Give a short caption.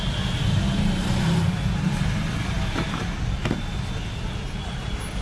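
Steady low background rumble.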